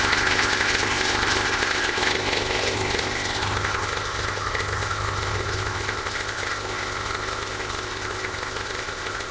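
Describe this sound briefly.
Audi 2.8-litre ACK V6 petrol engine running at idle.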